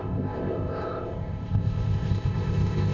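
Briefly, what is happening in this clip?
Diesel freight locomotive's multi-chime air horn blowing a series of blasts, long, long, short, long.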